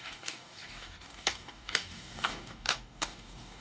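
New Zealand polymer banknotes being handled and counted by hand: a series of about six sharp, short snaps and clicks as the notes are flicked apart, over faint room noise.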